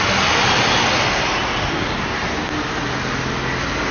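Steady road traffic noise from a busy street below: cars, buses and motorbikes running and passing.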